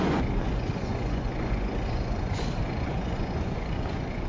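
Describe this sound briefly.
Wind rushing over a handlebar action camera's microphone, with tyre and road noise from a mountain bike being ridden.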